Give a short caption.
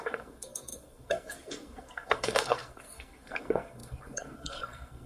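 A man drinking water from a glass in gulps: an irregular run of swallows and wet mouth sounds.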